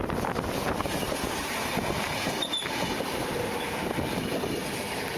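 Renfe electric multiple-unit passenger train passing close by, its wheels clattering over the rail joints in a steady, loud run.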